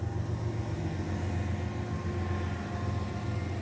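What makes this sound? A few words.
freight train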